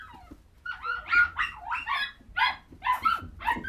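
English Cocker Spaniel puppies whining and yipping: a falling whine, then a run of about five high calls in quick succession, each bending in pitch.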